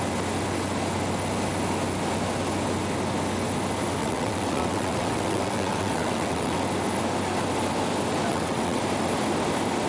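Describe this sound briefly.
Cessna 208 Caravan's single Pratt & Whitney PT6A turboprop engine and propeller, heard from inside the cabin as a steady, loud drone with a low hum under it, during the takeoff roll and climb-out.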